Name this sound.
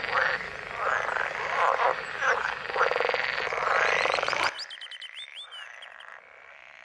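frog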